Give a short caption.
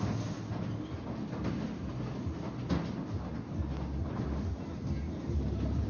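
Fairground ghost-train cars rumbling and clattering along their track.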